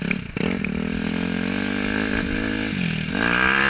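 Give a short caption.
Suzuki RM-Z250 four-stroke single-cylinder dirt bike engine under riding, the revs climbing and dropping over and over as the throttle opens and closes through the gears.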